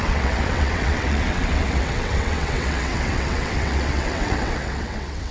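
Steady outdoor background noise: a low, fluttering rumble with a hiss over it, easing slightly near the end.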